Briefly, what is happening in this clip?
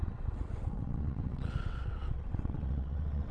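Indian Chief Bobber's 116 cubic-inch V-twin running under the rider, with wind rush on the microphone at road speed.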